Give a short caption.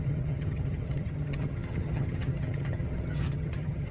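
Road noise inside a car cabin while driving on a wet road: a steady low rumble from the tyres and engine, with scattered faint ticks.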